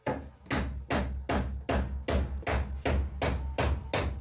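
A spoon knocking against a mixing bowl in a steady rhythm, about two and a half strikes a second, as cornmeal cake batter is stirred.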